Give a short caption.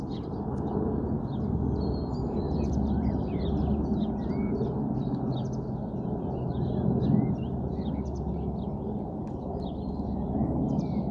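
Distant UH-60 Black Hawk military helicopters, a low steady rotor drone that fades as they fly away, with small birds chirping throughout.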